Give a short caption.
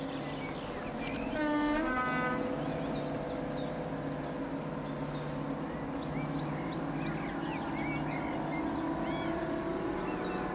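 Small birds chirping and singing over a faint, steady low hum that slowly grows louder.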